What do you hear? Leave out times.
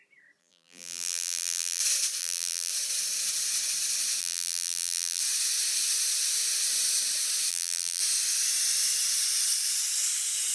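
FogTech VP2500 2,500-watt fog machine firing a jet of fog.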